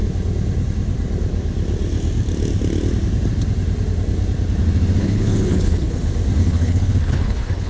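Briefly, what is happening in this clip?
Quad bike (ATV) engine running under load as it is driven through deep ruts.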